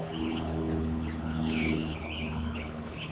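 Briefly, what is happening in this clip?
Several birds chirping in short, quick calls, over a steady low hum.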